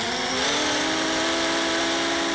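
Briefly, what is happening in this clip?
Brushless motors and propellers of a ZMR250 racing quadcopter, heard up close from its onboard camera: a loud, steady buzzing whine whose pitch wavers with the throttle.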